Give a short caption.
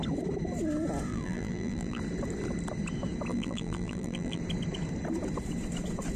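Mandarin ducks pecking seeds off stone, their bills making many small ticks.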